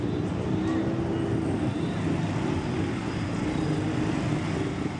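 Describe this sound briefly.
Small motorcycle engine running close by as it rides through city traffic, its pitch rising and falling with speed, with other engines and street noise around it.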